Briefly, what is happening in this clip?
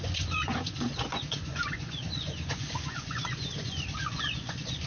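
A flock of chickens feeding: many short clucks and high calls throughout, with scattered sharp clicks as the birds peck at the feed.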